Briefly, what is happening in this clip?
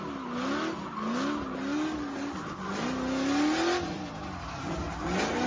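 Drift car's engine revving up and down over and over while sliding through corners, with tyre squeal.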